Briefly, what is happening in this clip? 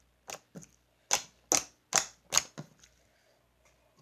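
Thick, slightly sticky slime being kneaded, folded and pressed by hand against a tabletop, giving an irregular run of sharp clicks and pops as air pockets in it burst.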